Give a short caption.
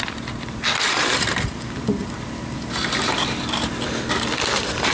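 Brown kraft and white packing paper crinkling and crumpling as items are unwrapped by hand.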